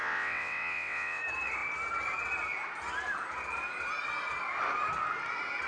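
A crowd of children shouting and cheering, with several long, high-pitched cries held above the din.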